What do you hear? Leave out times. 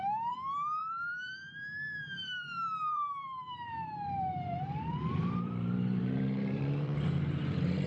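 Police car siren wailing.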